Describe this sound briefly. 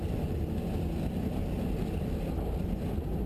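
Ford Mustang GTS rally car's engine running hard at speed, heard from inside the cabin: loud and steady throughout.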